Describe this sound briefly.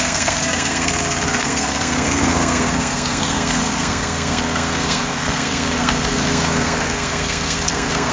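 O gauge live steam LNER Q6 locomotive running steadily along the track at the head of a long goods train, a continuous running sound of the engine and wagons on the rails.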